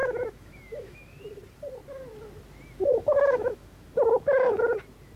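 Male black grouse (blackcocks) giving their bubbling, rapidly pulsed rookooing display calls on a lek. Three loud bursts come at the start, around two and a half seconds in and again just after, with fainter calls and thin whistled notes between.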